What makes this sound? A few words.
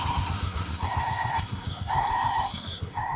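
motorcycle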